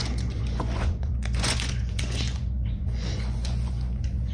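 Rustling and crinkling of a rolled diamond-painting canvas and its plastic wrapping being handled, with a louder crinkle about one and a half seconds in.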